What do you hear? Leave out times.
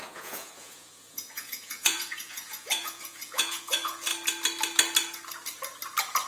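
Fork beating eggs and liquid cream in a glass bowl.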